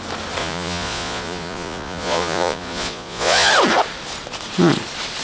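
Zipper of a padded electric heated vest being engaged and zipped up: a short zip about two seconds in, a longer, louder zip a second later, and a brief one near the end.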